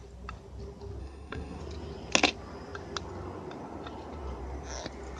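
Side cutters snipping excess lead off freshly cast fishing weights: faint scattered clicks, with one sharper snip about two seconds in.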